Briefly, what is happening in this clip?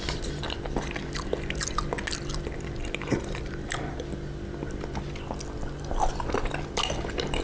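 Close-miked chewing of skin-on fried potato wedges, with scattered sharp mouth clicks.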